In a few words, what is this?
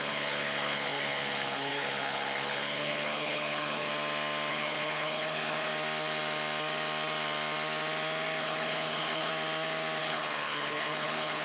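chainsaw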